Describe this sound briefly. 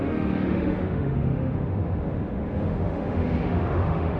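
Boeing 737 jet airliner's twin engines running at takeoff power during the takeoff roll: a steady, loud jet noise as the aircraft accelerates down the runway past the listener.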